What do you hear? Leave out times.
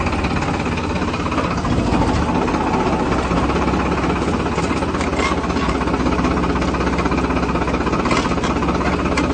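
Farmtrac 60 PowerMaxx tractor's diesel engine running steadily as the tractor drives over a ridged field.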